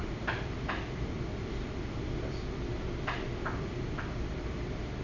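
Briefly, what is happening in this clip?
Chalk tapping and scraping on a blackboard as short characters are written.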